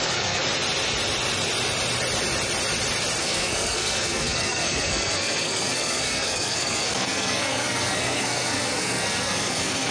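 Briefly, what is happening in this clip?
Jet aircraft noise in flight: a steady, even rushing roar of engine and airflow that does not change.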